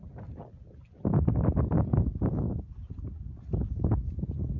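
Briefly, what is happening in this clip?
Wind buffeting the microphone in gusts.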